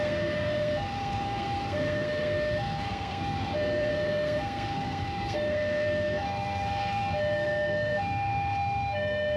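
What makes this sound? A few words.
level-crossing alarm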